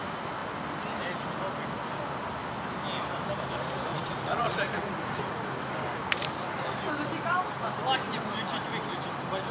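Outdoor ambience: a steady hum of city traffic with distant players' voices, and a single sharp click about five and a half seconds in.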